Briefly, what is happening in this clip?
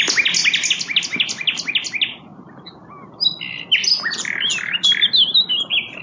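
Common nightingale singing.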